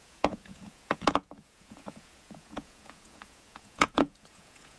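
Sharp metal clicks and knocks as the clutch outer housing of a Suzuki TS185 two-stroke engine is handled and slid onto its shaft in the crankcase, the loudest pair about four seconds in.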